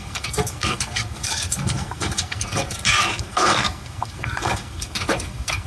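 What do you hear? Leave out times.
A spoon stirring a thick jaggery, rice and coconut-milk mixture in a steel pan, scraping against the pan a few times, over a faint crackle of the simmering syrup.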